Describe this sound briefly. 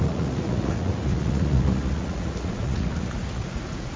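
Rolling thunder over steady rain.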